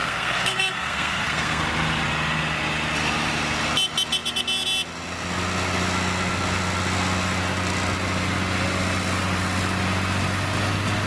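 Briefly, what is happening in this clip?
Heavy diesel farm machinery (a cane loader and a tractor) running steadily.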